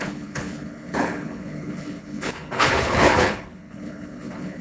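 Metal knocks and clanks as a cylinder head is handled and put into a preheating oven, with a longer scraping rattle about three seconds in, the loudest sound. A steady hum runs underneath.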